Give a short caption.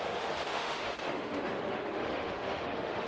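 Seven Dwarfs Mine Train roller coaster running at speed through curves: a steady rushing noise of wind across the microphone mixed with the train rolling along the track.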